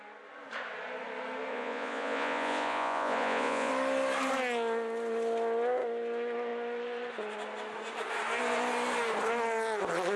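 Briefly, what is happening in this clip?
Rally car engine revving hard, its pitch climbing and dropping repeatedly through gear changes and throttle lifts.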